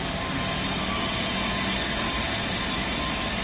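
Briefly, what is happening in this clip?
Steady background noise with a faint hum and a thin steady tone, unchanging throughout, with no distinct events.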